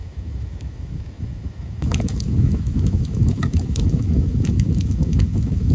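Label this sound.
campfire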